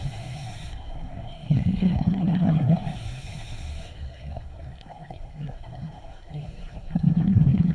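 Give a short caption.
Scuba diver breathing through a regulator underwater: a short hiss on each inhale.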